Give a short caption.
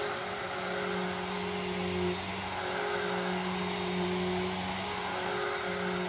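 Riccar Vibrance Classic upright vacuum cleaner running steadily as it is pushed back and forth over carpet, the sound swelling and easing with each stroke.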